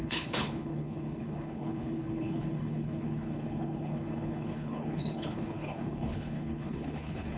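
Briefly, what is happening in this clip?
Elevator car travelling between floors: a steady low hum from the elevator machinery.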